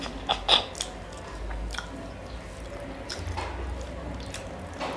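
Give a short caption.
Close-up chewing and biting of fish curry and rice eaten by hand: many short, wet mouth clicks and smacks.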